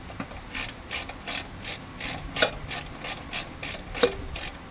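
Hand ratchet wrench clicking in quick, even strokes, about three a second, as bolts are run down snug but not tightened.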